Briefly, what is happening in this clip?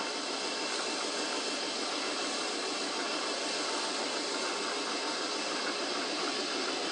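Metal lathe running while its tool cuts a chamber into the face of a brass workpiece, a steady machining noise of motor and cutting that holds even throughout.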